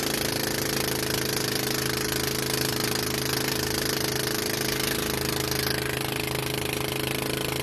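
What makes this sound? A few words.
boat engine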